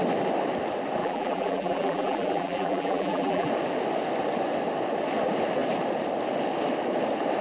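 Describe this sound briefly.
Whitewater rapids rushing steadily: the constant churn of a creek's play hole, a hydraulic of foaming water.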